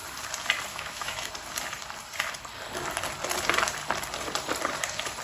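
Thick tomato and tamarind chutney cooking in a nonstick pan while a silicone spatula stirs it: scattered small pops and scrapes.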